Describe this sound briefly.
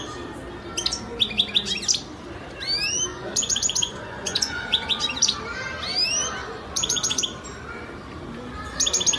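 European goldfinch singing.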